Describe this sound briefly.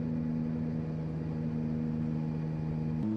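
Yamaha Tracer 9's 890 cc CP3 inline-triple engine under way.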